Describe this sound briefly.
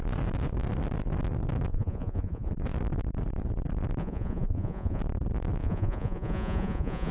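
Loud wind buffeting on a bicycle-mounted camera's microphone while riding along a road, mixed with passing road traffic.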